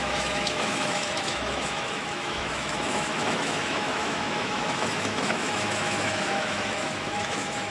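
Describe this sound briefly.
Old-timer ride car running along its guide rail.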